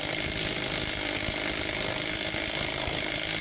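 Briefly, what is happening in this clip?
Seyvum cordless brushless impact wrench on its low setting, running in reverse and hammering steadily and rapidly against a lug nut torqued to 120 foot-pounds, trying to break it loose.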